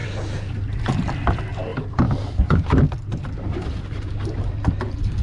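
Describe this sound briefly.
A gaffed Spanish mackerel being hauled aboard over an aluminium boat's gunwale: scattered knocks and rattles of the fish and gaff against the hull.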